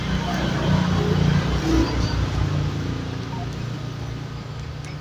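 A motor vehicle's engine running in the background, a low sound that swells a second or two in and then slowly fades.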